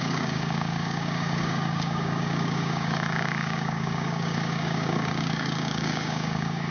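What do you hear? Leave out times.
Vermeer SC30TX tracked stump grinder's engine running steadily at high speed while its cutter wheel grinds a stump into chips.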